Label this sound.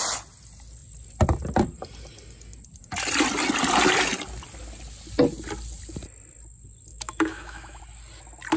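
water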